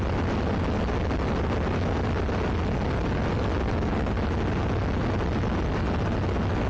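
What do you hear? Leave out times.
Steady drone of a Zenith CH701 light aircraft in flight, heard from inside the cabin: engine and propeller noise mixed with airflow. It is loud and unchanging, with most of its weight in a deep low rumble.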